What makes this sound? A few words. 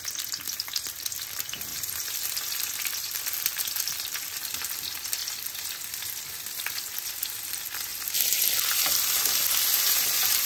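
frying pan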